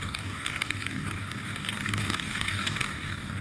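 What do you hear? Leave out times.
An ATV's engine running steadily under way on a wet dirt trail, mixed with tyre and wind noise and scattered sharp ticks and knocks.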